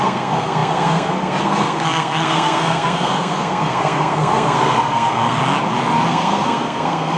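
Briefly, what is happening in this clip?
Several 1/5-scale HPI Baja RC cars' small two-stroke petrol engines racing together. Their overlapping engine notes rise and fall without a break.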